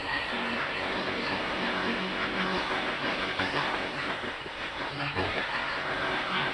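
Boxcars of a freight train rolling past close by: a steady, loud rumble with a constant clatter of steel wheels on the rails.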